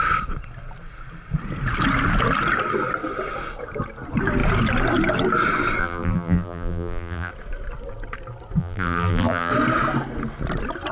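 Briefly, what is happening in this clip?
Scuba diver breathing through a regulator underwater: a hissing inhale.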